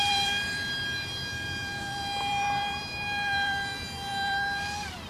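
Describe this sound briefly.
Motor and propeller of a scratch-built RC foam airplane whining in flight.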